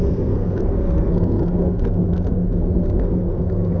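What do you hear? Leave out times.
Cyclocross bike ridden at race pace over rough off-road ground: a steady loud rumble of tyres and wind on the microphone, broken by frequent short clicks and rattles from the bike.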